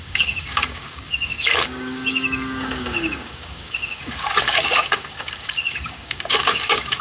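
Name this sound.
water splashing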